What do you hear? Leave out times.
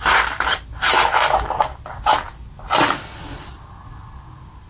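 A match struck against its box several times with short scraping strokes.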